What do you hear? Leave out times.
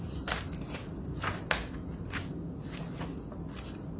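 Paper pages of a handmade junk journal being turned and handled: soft rustles and a few short paper taps.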